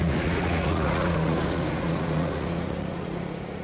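A motor vehicle going by on the road, its engine and tyre noise fading gradually away.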